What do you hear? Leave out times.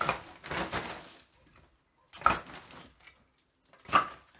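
An irregular series of knocks and clatters mixed with longer rustling, scraping noises.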